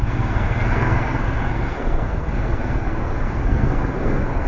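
Motorcycle riding along the road: a steady, loud rumble of engine and wind rushing over the rider's microphone.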